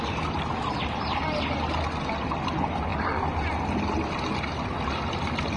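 Swimming-pool water lapping at a microphone held at the water's surface: a steady rush with a low rumble, with faint voices in it.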